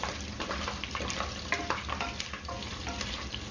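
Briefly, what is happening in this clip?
Cubed meat sizzling in hot oil in a pot with many short crackling pops, stirred with a wooden spoon.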